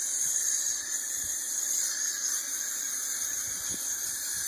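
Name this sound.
aerosol spray can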